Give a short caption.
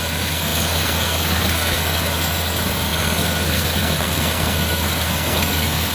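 Kubota R1-551 rice combine harvester running steadily under load as it cuts and threshes rice: a continuous low engine drone with a fast, even chug.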